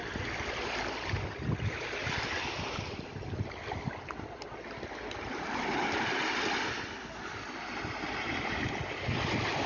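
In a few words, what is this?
waves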